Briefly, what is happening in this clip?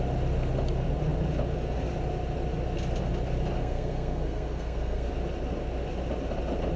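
Honda K20 four-cylinder engine in a Civic EG with an aftermarket header and catback exhaust, heard from inside the stripped cabin at low revs while the car rolls slowly.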